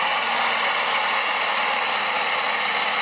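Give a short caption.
Turbocharged diesel engine of an International Harvester pulling tractor running hard under load, heard as a harsh, distorted engine noise with a high turbo whistle.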